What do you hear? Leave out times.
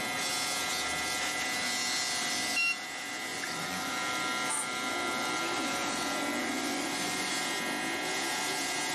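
Electric bench buffer running steadily, its pink buffing wheel rubbing against a plastic car tail-light lens as the lens is polished.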